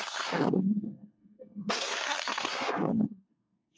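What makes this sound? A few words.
choral recitation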